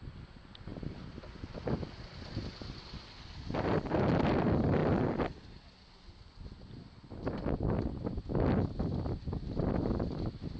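Wind gusting over the camera's microphone, buffeting it in loud, rough bursts: one lasting about two seconds starting about three and a half seconds in, then several shorter ones in the last few seconds.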